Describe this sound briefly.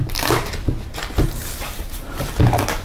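Clear plastic shrink-wrap being torn and peeled off a cardboard box, crinkling and crackling irregularly.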